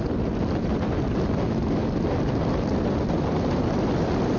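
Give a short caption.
Caterham 420R's four-cylinder engine running at racing speed, heard from the open cockpit with wind buffeting the microphone; loud and steady throughout.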